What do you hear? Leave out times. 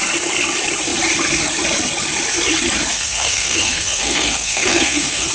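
Water from a garden hose spray nozzle splashing steadily into a plastic bin of water onto a submerged wire grill rack: an even, unbroken rush of splashing.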